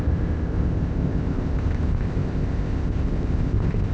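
Wind rushing over the rider's microphone on a moving motorcycle, mixed with the bike's running noise at a steady, unhurried speed; a low, even rumble with no sudden events.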